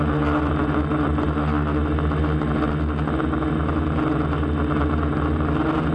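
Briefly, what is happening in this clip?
DJI Flamewheel 450 quadcopter's motors and propellers humming steadily in flight, heard close up from the camera mounted on the drone.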